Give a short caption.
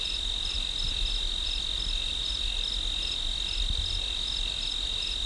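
Crickets chirping.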